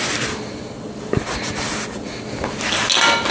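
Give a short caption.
Handling of an anodized aluminium nonstick camping pan and its kit pieces: light rubbing and scattered small clinks and knocks.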